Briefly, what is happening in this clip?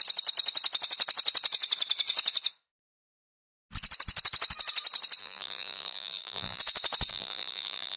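Cililin songbird singing a fast, high-pitched trill of rapidly repeated notes.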